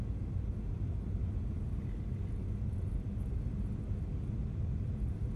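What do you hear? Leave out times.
Steady low cabin rumble of a Boeing 737-900ER on final approach, the mix of its CFM56-7B engines and airflow over the fuselage heard from a seat over the wing, with no breaks or thumps.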